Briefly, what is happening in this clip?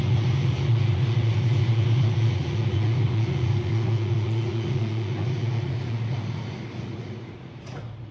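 Steady mechanical hum of a ship's walk-in cold room evaporator fan unit running, with a faint steady tone over a low drone.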